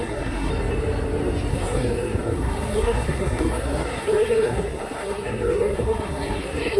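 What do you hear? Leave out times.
Diesel freight locomotive horn sounding two blasts.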